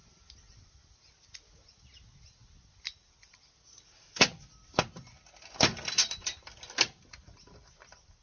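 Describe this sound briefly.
Small metal engine parts being handled.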